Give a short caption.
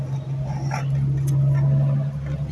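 Small clicks and scrapes of fingers working at a broken rubber damper in a blender motor's metal mounting bracket, over a steady low hum.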